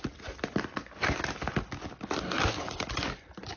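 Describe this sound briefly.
Plastic wrap and cardboard flaps of a small blind box being torn and opened by hand in irregular rustles and knocks.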